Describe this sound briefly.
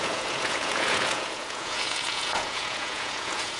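Kimchi sizzling in hot oil in a frying pan as it is stirred with a wooden spatula.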